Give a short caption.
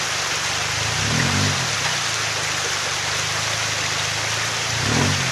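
Creek water rushing over rocks, with a lifted Toyota Hilux Surf's engine running at low revs beneath it.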